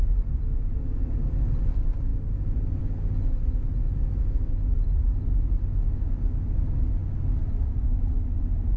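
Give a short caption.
A moving SUV, with a steady low rumble of engine and road noise and no change in pace.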